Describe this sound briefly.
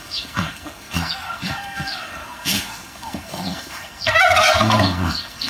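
Yard sounds: a long fast run of short, high chirps with clucking fowl, over the soft scuffles of two dogs wrestling on bare dirt.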